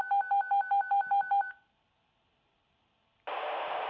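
A rapid string of telephone keypad (DTMF) tones, the same two-note beep repeated about seven times a second for under two seconds. After a short pause comes a half-second burst of radio static.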